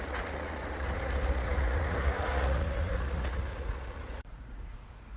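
A motor vehicle's engine running, swelling louder for a couple of seconds and then easing off, with the sound stopping abruptly near the end.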